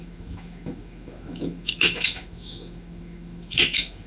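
Small scissors snipping through crochet thread: a quick double snip about two seconds in and another near the end.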